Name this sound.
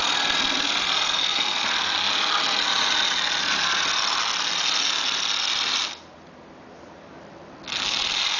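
model tram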